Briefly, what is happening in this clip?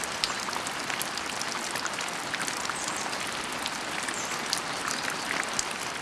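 Rain falling as a steady hiss full of small drop clicks.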